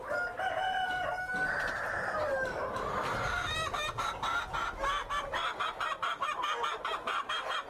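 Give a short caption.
Flock of Silver Spangled Appenzeller Spitzhauben chickens clucking and calling.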